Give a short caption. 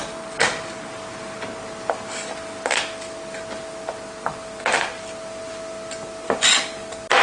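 Chinese cleaver chopping garlic cloves on a plastic cutting board.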